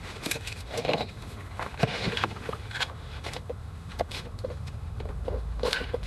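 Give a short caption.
Cooking-gear handling on a charcoal grill: a cast-iron skillet set down on the wire mesh and metal tongs clinking and scraping as prawns go into it, a run of short knocks and ticks over a low steady rumble.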